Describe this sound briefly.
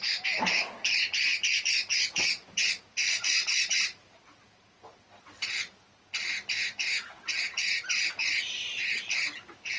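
Budgerigars chirping and squawking in rapid trains of high calls, in bursts separated by short pauses.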